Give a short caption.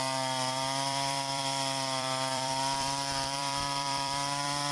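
Gasoline chainsaw rip-cutting lengthwise through a log in freehand milling.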